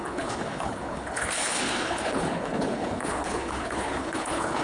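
Table tennis balls clicking off paddles and tables in quick, irregular strikes, from more than one table in play at once. About one and a half seconds in, a haze of background hall noise grows louder under the clicks.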